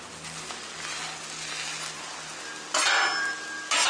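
Eggs and breakfast foods sizzling on a Camp Chef FTG600 flat top griddle. About three and four seconds in there are two loud, short scrapes as a metal spatula pushes the fried eggs together across the griddle top.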